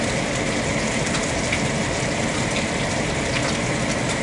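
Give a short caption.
Chicken thighs sizzling steadily in a stainless steel frying pan over a gas burner.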